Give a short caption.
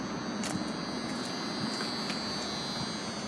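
Steady background hiss and hum with a faint high-pitched whine running through it and a few light clicks.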